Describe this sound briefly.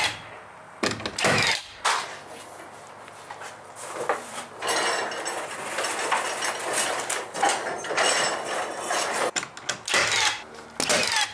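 Cordless nail gun firing nails through plywood sheathing into overhead ceiling joists: sharp shots at an uneven pace, coming in clusters, with smaller knocks from the sheet being handled between them.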